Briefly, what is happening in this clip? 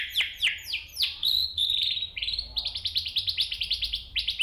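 White-rumped shama (murai batu) singing in loud phrases: strings of rapidly repeated notes and fast high trills, broken by short pauses. A faint low hum runs underneath.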